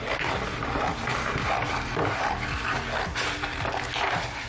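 Scissors snipping through a plastic DTF transfer film sheet, with the film crinkling and crackling as it is turned and cut in irregular short strokes.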